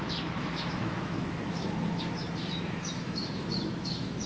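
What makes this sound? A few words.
birds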